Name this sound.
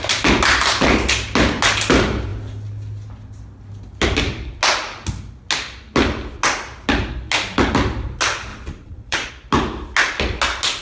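step dancing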